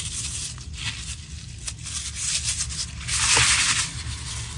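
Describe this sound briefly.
Rubber-gloved fingers squeezing and raking through crushed paradichlorobenzene mothball powder: a dry, gritty crunching and rustling of fine grains, made of many small crackles.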